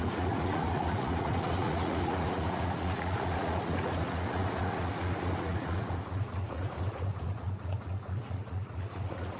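Boat engine running at idle: a steady, fast low throb, with a wash of wind and water noise over it that eases after about six seconds.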